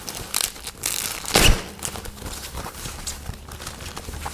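Plastic packaging being crinkled and torn open by hand: irregular rustling with a loud rip about one and a half seconds in.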